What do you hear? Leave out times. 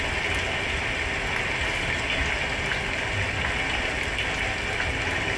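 Steady rain falling, with scattered sharp ticks of individual drops striking through it.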